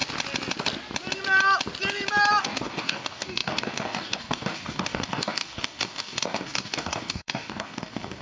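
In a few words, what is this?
paintball marker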